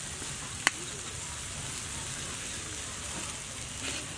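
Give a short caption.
Skewered chunks of meat grilling over a fire, sizzling and crackling steadily.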